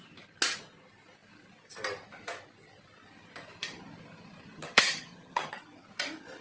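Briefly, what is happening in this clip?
Portable folding laptop table being handled: a series of sharp clicks and knocks as its hinged legs are swung and locked into place.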